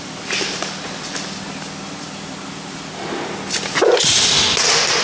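A heavy medicine ball pushed off the chest with a sudden rush of effort about three and a half seconds in, then one sharp thud as it lands on the rubber gym mat.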